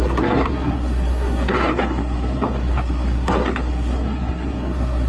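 John Deere 310SJ backhoe's diesel engine running steadily while the hoe and Wain Roy rotator move, with four short clunks spaced a second or two apart.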